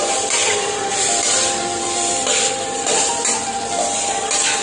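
Spatula scraping and knocking against a stainless steel wok as rice is stirred, with short strokes about once a second and a light sizzle underneath.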